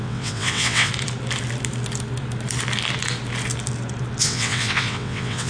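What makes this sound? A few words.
slime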